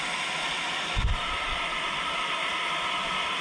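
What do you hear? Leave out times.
Water pouring over a low concrete weir: a steady rushing.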